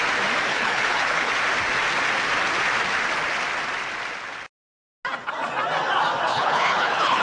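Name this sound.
audience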